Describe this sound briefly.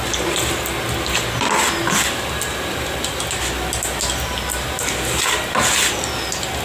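Raw chicken pieces being mixed by hand in a thick yogurt-and-spice marinade on a plate: faint wet handling with scattered, irregular clicks and taps.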